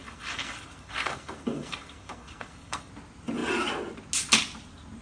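Paper and notebooks being handled on a desk: pages rustling and covers moving in several short bursts, with two sharp clicks near the end.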